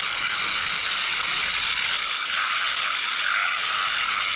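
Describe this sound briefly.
A turning tool cutting the face of a spinning wood disc on a lathe: a steady, loud hiss of shavings peeling off the wood.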